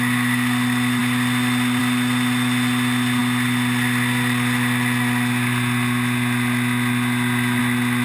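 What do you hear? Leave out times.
Electric RC plane's brushless motor and propeller at full power, heard from a camera mounted on the plane.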